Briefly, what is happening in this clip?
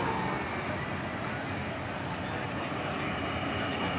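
Road traffic passing on a wide street: a steady wash of tyre and engine noise.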